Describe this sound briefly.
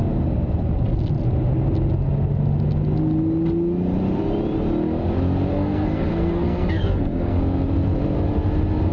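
Twin-turbo flat-six of a 1988 RUF CTR 'Yellow Bird' heard from inside the cabin, running hard on a race track. The pitch climbs through the gears and drops back at each upshift.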